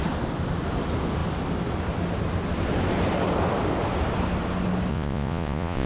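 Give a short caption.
Pacific surf breaking and washing in as foam through the shallows, a steady rushing of water.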